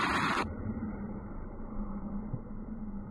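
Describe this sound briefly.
Wind buffeting the microphone.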